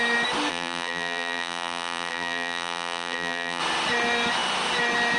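DIY CNC router milling aluminium plate: a compact trim router spindle drives an end mill through an adaptive clearing pass, making a steady high-speed motor whine with cutting noise. A pitched whine comes in and out about once a second as the tool loops through the cut.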